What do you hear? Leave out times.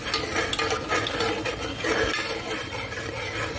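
A steel spoon stirring and scraping a ground spice paste (masala) as it sizzles and bubbles in a pressure cooker. The paste is being sautéed with a little water, and the spoon gives frequent irregular scrapes and clicks against the pot.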